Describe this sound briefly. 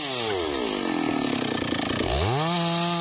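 Stihl MS660 two-stroke chainsaw cutting through a teak log.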